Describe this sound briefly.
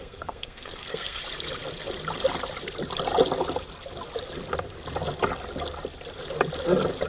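Paddling a small boat on a river: water splashing with each stroke.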